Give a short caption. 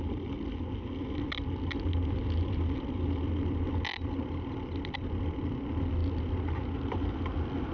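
Steady wind rumble on the microphone and road noise from a bicycle being ridden.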